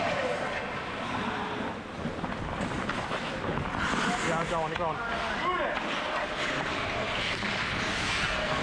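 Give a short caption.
Hockey skate blades scraping and carving on the ice during play.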